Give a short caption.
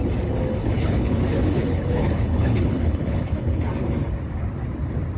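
Tram rumbling past on the curved track of a terminal loop.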